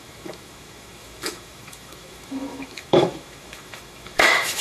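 Drinking from a soda can: soft swallowing clicks, then a louder sudden sound about three seconds in and a sharp knock about a second later.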